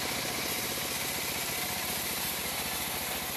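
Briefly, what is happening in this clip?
Homemade bandsaw mill running steadily, its blade sawing lengthwise through a teak beam as it is fed along the table.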